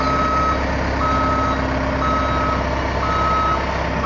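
Forklift's back-up alarm beeping about once a second over the low hum of its engine. A single sharp knock sounds near the end.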